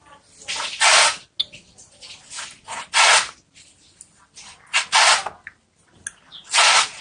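Loud slurping sips of hot tea from a glass, four short airy slurps about two seconds apart.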